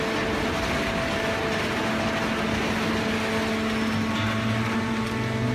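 Semi-automatic horizontal hydraulic paper baler and its chain conveyor running: a steady rushing machine noise with a few steady hums through it, and a lower hum joining about four and a half seconds in.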